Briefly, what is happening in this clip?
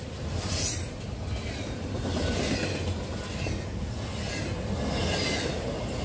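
CSX freight train's cars rolling past, wheels clicking over rail joints in a steady repeating rhythm over a low rumble, with some wheel squeal.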